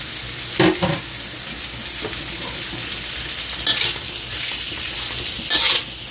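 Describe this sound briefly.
Julienned carrots and mushrooms sizzling in oil in a wok as a spatula stir-fries them, each stroke scraping the pan.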